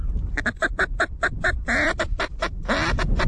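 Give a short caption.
Mallard duck call blown close up: several runs of quick, sharp quacks, a couple of longer single quacks.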